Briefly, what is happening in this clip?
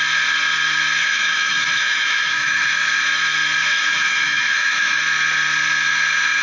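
Small electric grinder running while the steel end of a lathe parting tool is held against its wheel and ground down: a steady grinding hiss over the motor's hum, with a slow regular pulsing low down. The tool's worn tip is being ground back to make a seat for a brazed carbide tip.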